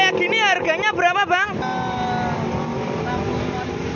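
Brief talking, then a motor vehicle engine running steadily in passing traffic.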